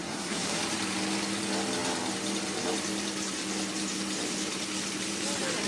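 Four-cylinder Honda motorcycle engine idling steadily at an even pitch, with people talking nearby.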